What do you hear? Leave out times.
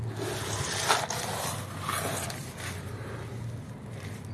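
Loose potting soil scooped by hand and dropped into a plastic plant pot around a fern offshoot's roots.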